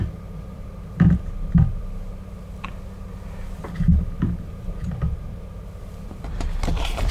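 Handling noise as a cardboard collector's album is shifted about on a desk: a string of light knocks and clicks, then a short rustle near the end, over a low steady hum.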